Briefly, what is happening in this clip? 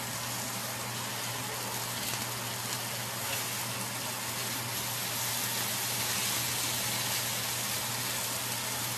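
Steady sizzling of food frying on a gas stove: marinated chicken wings on a griddle and potatoes in a pan of hot oil, with a steady low hum underneath.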